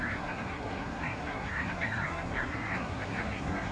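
Small birds chirping in quick, repeated high calls over a steady low rumble of city traffic.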